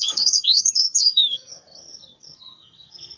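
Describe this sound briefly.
A caged tralis songbird singing.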